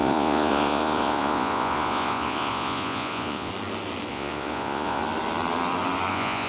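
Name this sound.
racing motorcycle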